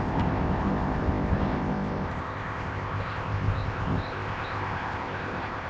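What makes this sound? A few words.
traffic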